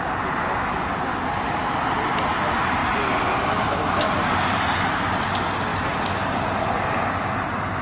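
A steady, loud roar that swells a little in the middle, with a few faint clicks.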